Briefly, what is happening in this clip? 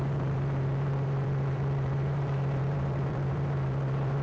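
Small aircraft's engine drone heard from inside the cabin: a loud, steady low hum with no change in pitch.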